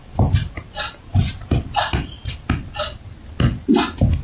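Stylus tapping and scratching on a tablet screen during handwriting: a string of faint, irregular clicks, about three or four a second.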